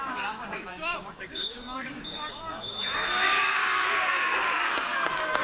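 Men's voices talking and calling out across an outdoor football pitch, not clearly worded, growing louder and busier about halfway through. A thin, high, steady tone sounds in short pieces for about two seconds in the middle.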